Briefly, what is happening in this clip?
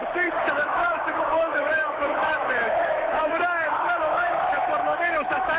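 Spanish-language radio football commentator's long, unbroken goal cry, one loud voice held with a wavering pitch and no pause.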